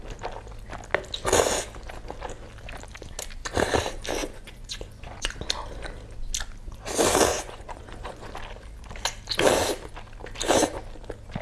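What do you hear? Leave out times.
Close-miked noodle slurping and wet chewing.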